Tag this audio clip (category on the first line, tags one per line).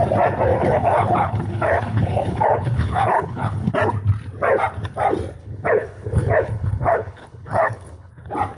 Soundscapes > Nature
Growling
Barking
Dogs